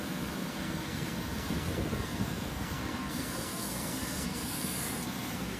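JCB backhoe loader's diesel engine running under load as the backhoe arm digs and swings through soil: a steady low rumble, swelling slightly about one and a half seconds in.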